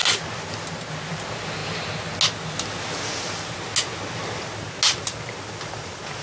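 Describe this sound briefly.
A freshly lit tiny steel wood stove.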